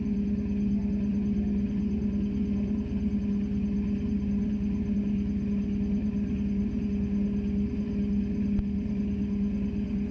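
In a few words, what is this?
electric train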